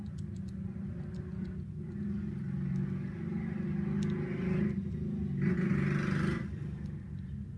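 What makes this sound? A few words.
background rumble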